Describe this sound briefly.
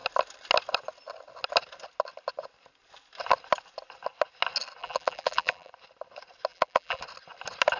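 Irregular clicking and rattling of a helmet-mounted camera and its mount, jolted by a bumpy dirt trail.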